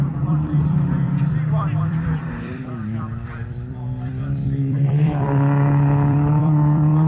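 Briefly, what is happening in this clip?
Stockhatch autograss race cars' engines running hard at high revs, one steady strong engine note dominating.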